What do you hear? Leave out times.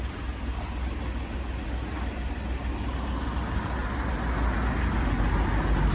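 A motor vehicle's engine running.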